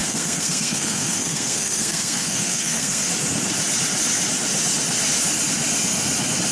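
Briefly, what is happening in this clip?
Turbine helicopters running close by: a steady high turbine whine over the rotor noise.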